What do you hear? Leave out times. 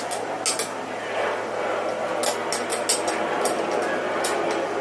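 Irregular small clicks and taps of compressor parts being handled during reassembly of a PCP air compressor, over a faint steady hum.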